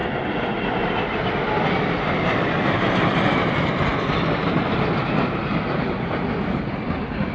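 Jet aircraft flying past overhead in formation, a large transport jet with smaller jets trailing smoke: a loud, rushing roar that swells to a peak around the middle, its pitch sliding slightly down as they pass, then eases off toward the end.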